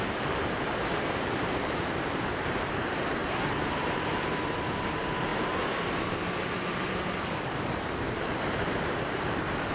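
C1 Chaser FPV plane's electric motor and propeller, heard from the onboard camera in flight: a steady rush of prop wash and wind with a wavering high whine. About nine and a half seconds in come a few sharp knocks as it comes down into the grass, then the sound cuts off abruptly.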